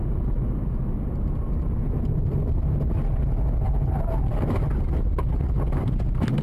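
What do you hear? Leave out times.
Car on the move: steady engine and road rumble.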